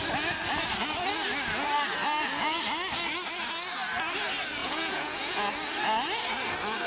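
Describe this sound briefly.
Small engines of several radio-controlled off-road buggies buzzing together at a high pitch that keeps rising and falling as the cars accelerate and back off around a dirt track.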